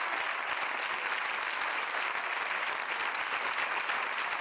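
Theatre audience applauding steadily, a dense even clapping from many hands.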